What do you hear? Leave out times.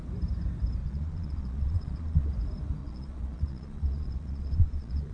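A cricket chirping steadily: an even, unbroken run of short, high chirps. Underneath is a low rumble.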